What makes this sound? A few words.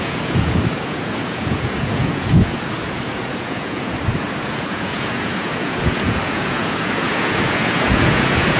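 waves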